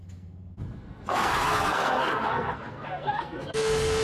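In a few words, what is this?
laughter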